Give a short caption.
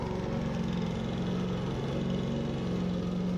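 Petrol walk-behind rotary lawn mower running steadily while cutting slightly overgrown grass.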